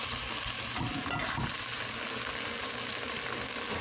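Seim (flat beans) and potatoes sizzling in a metal pot with a little water just added, and a metal ladle scraping and knocking against the pot a few times about a second in.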